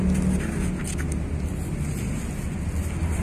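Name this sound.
soil crumbling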